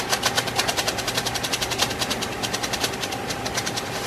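Plastic spice jar of dried parsley flakes shaken over a plate: a rapid, even rattle of about eight to ten shakes a second.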